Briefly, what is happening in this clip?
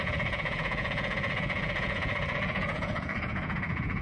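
Oil-fired 3-inch-scale live steam locomotive running along the track, a dense continuous rumble of its working and motion.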